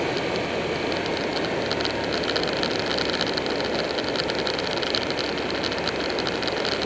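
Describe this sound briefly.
Buell 1125R's 1125 cc V-twin engine running at road speed under a steady rush of wind and road noise as the motorcycle rides through curves.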